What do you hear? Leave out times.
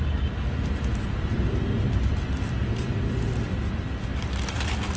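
Steady low rumble of road traffic.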